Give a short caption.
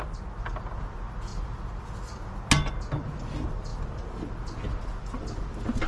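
Metal meter-socket cover clinking against the enclosure as it is fitted over an electric meter and pressed into place, with three sharp clicks.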